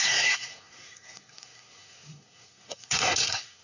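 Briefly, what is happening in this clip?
Irregular metallic clinks, rattles and knocks of hand tools and parts being handled on a car's clutch assembly.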